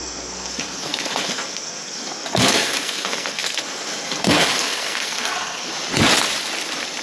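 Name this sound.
wood cracking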